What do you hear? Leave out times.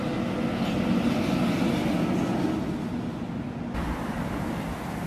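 SNCF BB 7200 electric locomotive running light and passing below.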